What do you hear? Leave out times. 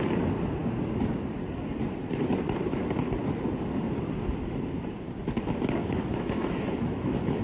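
Fireworks display going off: a run of irregular bangs and crackles, bunching into quick volleys at times, over a steady low rumble.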